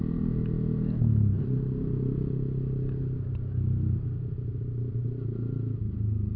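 Yamaha sport motorcycle's engine running while cruising in fifth gear. Its revs drop once about a second in, then hold fairly steady with small rises and falls.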